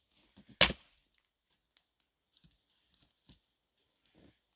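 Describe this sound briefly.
Hatchet chopping small firewood into kindling: four sharp single chops spread out, with quiet handling of sticks between them.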